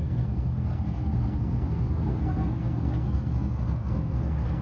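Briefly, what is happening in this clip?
A car engine idling steadily close by, a low even rumble, with voices from the crowd in the background.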